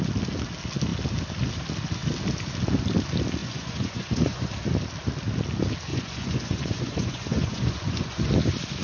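Potato, brinjal and green chilli pieces sizzling in hot oil in a kadai, a steady crackling hiss over an uneven low rumble.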